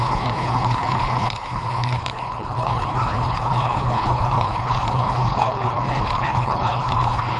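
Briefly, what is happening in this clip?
Steady rush of wind and road noise on a bicycle-mounted action camera's microphone while riding at about 30 km/h.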